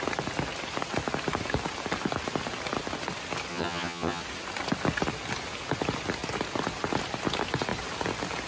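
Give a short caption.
Heavy rain falling: a steady hiss with many separate drops striking close by in sharp, irregular clicks.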